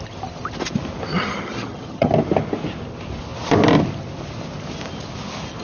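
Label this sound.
fish splashing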